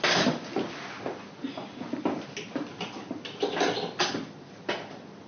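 Handling noises of a phone and its cable: a sharp click about a quarter second in, then a scatter of lighter clicks and taps.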